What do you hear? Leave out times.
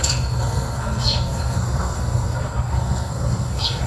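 A small pet monkey's faint, short, high-pitched chirps, about five of them at uneven intervals, over a low steady hum.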